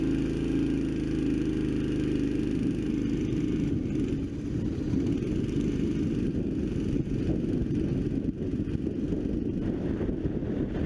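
Onboard sound of a 9 hp racing kart's engine pulling hard out of a slow hairpin and accelerating onto the straight. As speed builds, wind buffeting on the microphone increasingly covers the engine.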